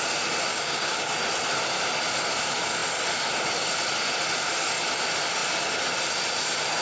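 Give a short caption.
Twin Honeywell F124 turbofan engines of an Aermacchi T-346 jet trainer running steadily on the ground, a constant rushing noise with a high turbine whine.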